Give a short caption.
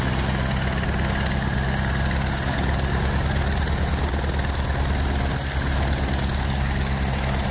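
Helicopter engine and rotor running steadily on the pad, a loud low drone that holds even throughout, broken by two brief gaps.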